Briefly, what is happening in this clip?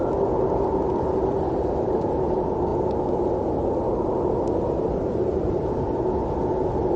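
Steady rumble of a moving train, an even noise with a faint hum running through it.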